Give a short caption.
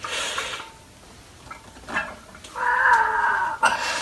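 A man straining through heavy barbell skull crusher reps.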